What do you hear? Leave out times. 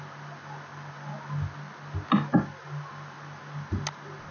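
Computer mouse clicks.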